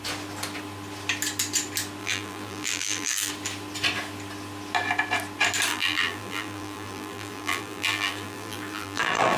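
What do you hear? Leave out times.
Plywood pieces and small wooden parts being handled and set down on a concrete floor: scattered clacks and knocks, a few louder ones, over a steady low hum.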